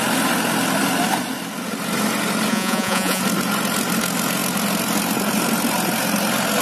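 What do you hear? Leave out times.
Mahindra Arjun 555 DI tractor's four-cylinder diesel engine running steadily under load while its rear-mounted rotary tiller churns through flooded paddy mud.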